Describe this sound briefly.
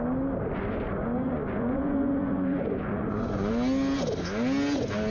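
Turbocharged two-stroke mountain snowmobile engine running hard through deep powder.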